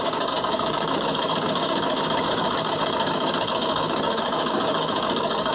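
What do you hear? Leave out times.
Old Vigorelli sewing machine running steadily, stitching a long seam. It is an old machine whose owner says it is noisy.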